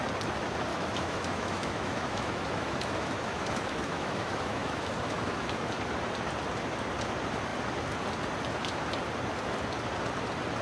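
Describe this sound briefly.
Steady rain, an even hiss with single drops plinking now and then.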